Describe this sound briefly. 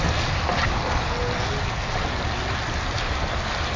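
Meat and vegetables sizzling steadily in a hot wok, with a few faint ticks as a silicone spatula stirs and scrapes the pan.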